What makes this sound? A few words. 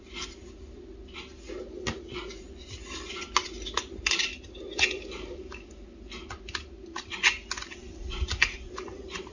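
cutting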